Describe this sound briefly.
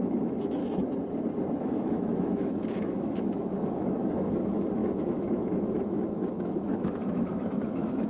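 Ridable miniature railway train rolling along the track, its steel wheels giving a steady rumble with a few faint clicks over rail joints.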